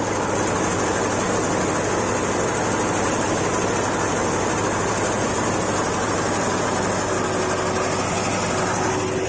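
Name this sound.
rice harvester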